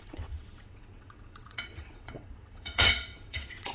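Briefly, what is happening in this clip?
Metal forks scraping and clinking against china plates as the last of the food is cleared, with several sharp clinks spread through.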